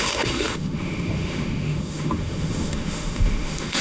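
Gentle water lapping and sloshing against a boat hull, low and steady, after a short burst of noise at the start.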